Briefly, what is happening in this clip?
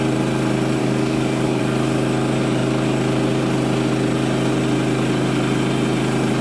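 Woodland Mills HM130MAX portable band sawmill running at a steady pitch, its gas engine driving the band blade as the saw head travels along a Douglas fir timber.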